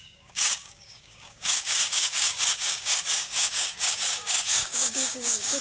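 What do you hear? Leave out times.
Pearl millet grain swishing and rattling in a reed winnowing basket (chhaj) as it is winnowed clean: two single tosses.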